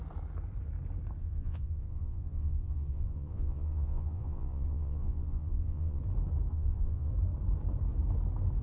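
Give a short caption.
Car driving on a dirt and gravel road, heard from inside the cabin.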